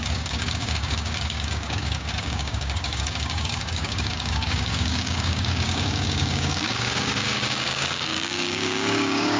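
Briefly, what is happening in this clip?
Two mud-racing trucks' engines revving, their pitch rising and falling.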